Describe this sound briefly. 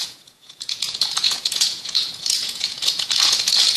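Crinkly plastic wrapper crackling as it is handled and unwrapped, with clicks and taps of a hard clear plastic surprise-egg capsule.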